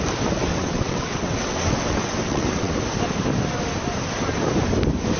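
Wind buffeting the microphone over the rush of water along a sailboat's hull as it moves under sail, a steady rumbling noise. A single sharp click about four and a half seconds in.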